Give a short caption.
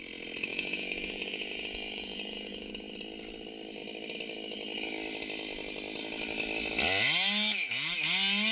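Ported, Insane-O-ized Stihl MS461 two-stroke chainsaw cutting into a tree trunk at full throttle, its pitch sagging and recovering as the chain loads in the cut.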